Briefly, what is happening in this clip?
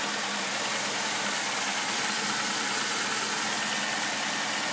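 1999 Saturn SC2's 1.9-litre twin-cam four-cylinder engine idling steadily, heard close up in the engine bay.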